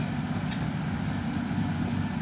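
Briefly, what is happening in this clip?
Caterpillar hydraulic excavator's diesel engine running steadily as it digs and lifts buckets of earth, gradually getting louder as the machine comes closer.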